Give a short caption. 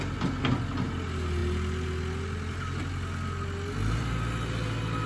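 A loader's engine runs under load, its note shifting as the machine works.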